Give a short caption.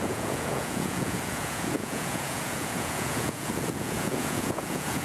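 Wind buffeting the microphone over the rushing and churning of water stirred up by the ferry M.V. Cathlamet's propeller wash against the dock pilings, a steady noisy rush throughout.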